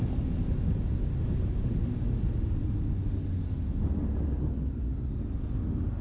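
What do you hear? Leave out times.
Motorcycle engine running with wind noise while riding.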